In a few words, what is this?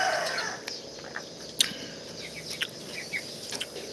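rooster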